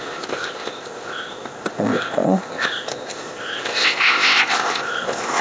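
Honey bees buzzing as a steady hum around an open hive, with a short burst of rustling about three and a half seconds in.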